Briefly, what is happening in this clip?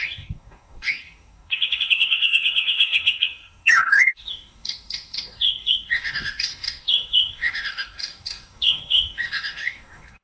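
Male white-rumped shama singing loudly: a rapid run of varied whistled phrases, slurred notes and chattering trills.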